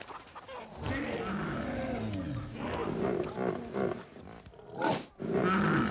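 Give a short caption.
A pig grunting in drawn-out calls that waver in pitch.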